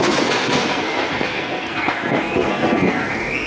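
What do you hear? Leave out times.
Steady rain.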